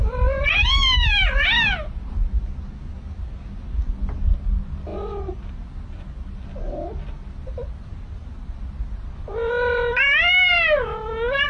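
Cat meowing: two long, loud meows near the start and three more about nine and a half seconds in, each rising and then falling in pitch, with a few faint short mews in between.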